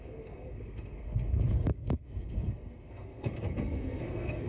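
MP14 rubber-tyred metro train running through a tunnel, heard from aboard: a steady low rumble that swells about one and a half seconds in, with two sharp clacks in quick succession about two seconds in.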